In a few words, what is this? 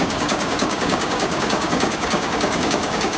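marine engine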